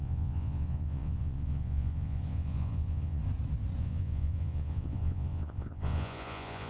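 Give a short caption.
Drag cars' engines. First a deep, steady rumble of engines running in the staging lanes.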